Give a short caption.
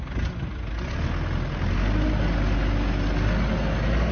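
Fermec 860 backhoe loader's diesel engine running steadily while the hydraulic backhoe arm is worked.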